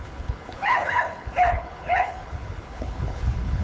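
A dog barking: several short, fairly high barks in quick succession during the first half.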